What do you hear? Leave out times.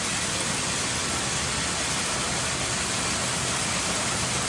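Vertical band sawmill running and sawing through a large log: a steady mechanical noise that grows slightly louder over time.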